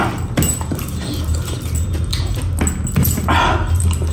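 Close-miked eating sounds: fingers squelching through mutton curry and rice in gravy, with wet mouth noises, louder near the start and again after about three and a half seconds.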